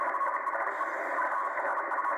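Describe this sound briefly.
Strong Morse code (CW) signal on the 80-metre amateur band, received in lower sideband on a Tecsun PL880 shortwave radio at 3.550 MHz: a single mid-pitched tone keyed on and off in dots and dashes over steady band hiss.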